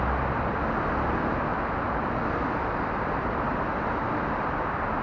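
Steady riding noise from a Yuki Jumbo 150cc scooter moving in traffic: engine, tyre and wind noise blended into an even rush, with surrounding traffic, no distinct events.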